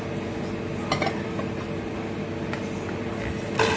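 Light metal clinks of a steel blender jar against a steel strainer and bowl as blended watermelon is strained: a faint clink about a second in and a sharper one near the end, over a steady low hum.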